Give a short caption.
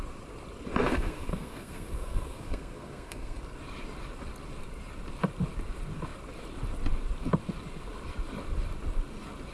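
Wind buffeting the microphone over choppy sea water.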